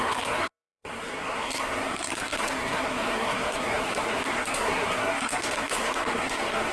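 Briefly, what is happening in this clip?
Plastic snack-chip bag crinkling as it is handled, with scattered sharp crackles and crunches, over a steady background hum.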